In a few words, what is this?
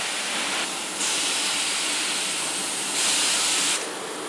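air hiss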